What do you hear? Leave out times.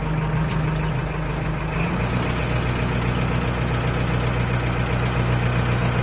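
Backhoe loader's diesel engine running, heard from inside the operator's cab, with a steady low drone.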